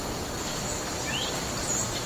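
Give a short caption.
Natural woodland ambience: a steady high insect drone with many short, quick rising chirps of small birds scattered throughout.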